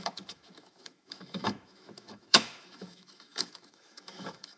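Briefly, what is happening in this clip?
Irregular clicks and knocks of plastic and metal door parts being handled and worked free inside a Land Rover Freelander's rear door.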